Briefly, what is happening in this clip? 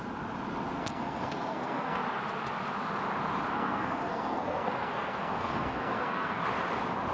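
Steady noise of road traffic, with cars passing one after another on the road.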